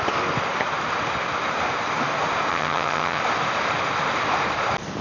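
Corn tortillas cooking on a hot iron comal, giving a steady sizzling hiss with a few faint crackles; it stops abruptly near the end.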